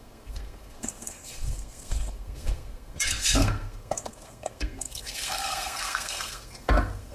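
Wet kitchen handling sounds: irregular knocks and splashes, with about a second and a half of running or pouring water a little past the middle.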